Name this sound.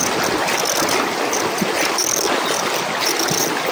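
river rapids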